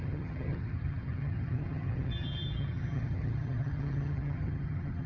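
A group of motorcycle engines running together in a loud, steady rumble, with a short vehicle horn toot about halfway through.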